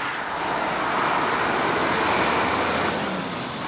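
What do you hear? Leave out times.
Diesel box trucks driving and turning, engines running under a steady hiss of road and tyre noise.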